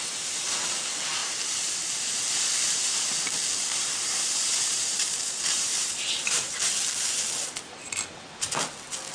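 Muriatic-acid flux sizzling under a hot 200-watt soldering iron tip on a galvanized sheet-steel joint, a steady high hiss as the joint is heated to soldering temperature. The sizzle fades near the end, followed by a few light clicks.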